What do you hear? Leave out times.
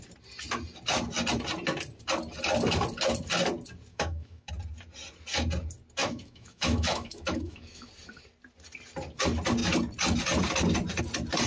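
Hacksaw cutting galvanized steel water pipe.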